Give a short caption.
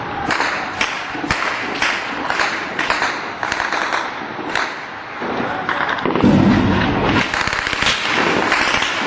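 Secondary detonations of an exploding ammunition depot.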